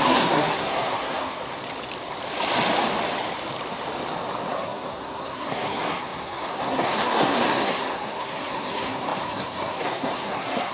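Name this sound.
ocean waves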